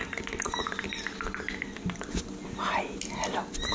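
Close-miked ASMR mouth sounds: rapid sharp clicks and pops from the lips and tongue, with a breathy whisper about three seconds in.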